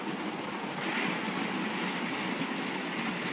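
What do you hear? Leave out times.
Rollover car wash machine running: a steady rushing noise with a low motor hum underneath.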